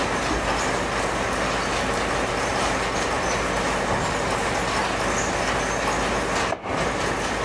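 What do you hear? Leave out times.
Sawmill machinery running steadily.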